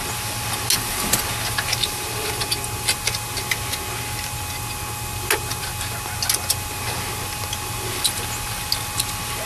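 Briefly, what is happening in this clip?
Sparse sharp clicks and ticks.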